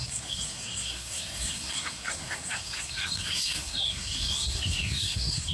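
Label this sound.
ambience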